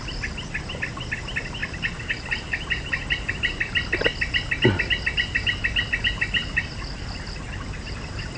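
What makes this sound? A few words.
insect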